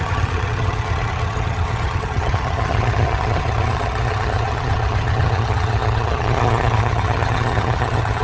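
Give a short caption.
Zetor 7011 tractor's four-cylinder diesel engine running steadily.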